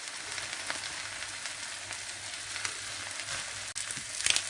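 Beaten eggs and fish with fried straw potatoes sizzling steadily in oil in a non-stick frying pan as the eggs begin to set, stirred with a spatula that scrapes against the pan a few times, most loudly near the end.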